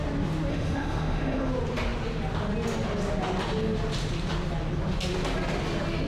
Soundscapes > Indoors
250826 093010 PH Waiting in a Filipino bank Binaural
Waiting in a Filipino bank (binaural, please use headset for 3D effects). Atmosphere while waiting in a bank of Calapan city (Oriental Mindoro, Philippines), with the counters slightly on the left. Recorded in August 2025 with a Zoom H5studio and Immersive Soundscapes EarSight Binaural microphones. Fade in/out and high pass filter at 60Hz -6dB/oct applied in Audacity. (If you want to use this sound as a mono audio file, you may have to delete one channel to avoid phase issues).
soundscape, people, Calapan-city, binaural, bank, women, office, general-noise, indoor, atmosphere, talking, chatting, men, conversation, ambience, work, Philippines, field-recording